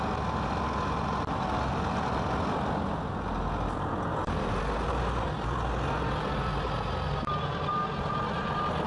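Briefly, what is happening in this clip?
Heavy diesel engines of a Shantui crawler bulldozer and dump trucks running under load.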